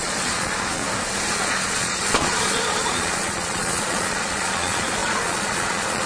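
Oxy-fuel cutting torch hissing steadily as it cuts through a steel leaf spring, with a single click about two seconds in.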